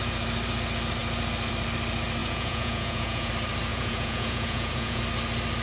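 UAZ Patriot engine idling steadily with its accessory drive belt turning on newly fitted tensioner and idler pulleys, which the owner says run quieter.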